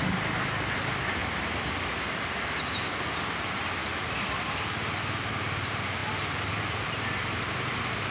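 Insects chirring steadily in forest, a high continuous buzz, over a low even hiss. It starts after a moment of silence right at the start.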